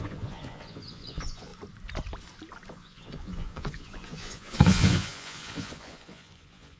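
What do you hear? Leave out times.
Canoe being paddled: irregular paddle strokes swishing through the water, with a few sharp knocks.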